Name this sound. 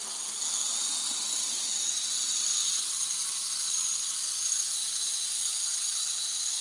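RC helicopter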